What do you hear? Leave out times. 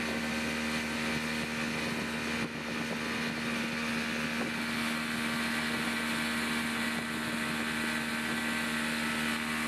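Speedboat engine running at a steady pitch while towing a banana boat.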